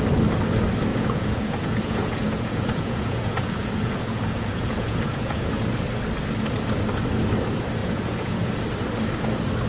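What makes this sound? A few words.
thunder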